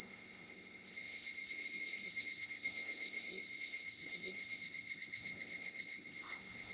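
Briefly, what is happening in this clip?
Cicada chorus: many higurashi (evening cicadas) with a few Kaempfer cicadas (niiniizemi) among them, a continuous shrill ringing.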